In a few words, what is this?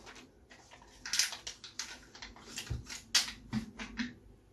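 paper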